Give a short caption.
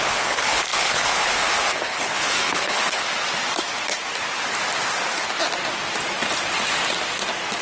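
Steady rushing outdoor noise of wind and surf on a beach, with scattered sharp clicks and knocks from handling things in the sand.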